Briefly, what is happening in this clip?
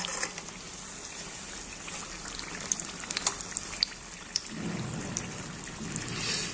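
Spring rolls deep-frying in hot oil: a steady high sizzle and bubbling. Scattered sharp clinks come from metal tongs and a wire skimmer knocking against the pan.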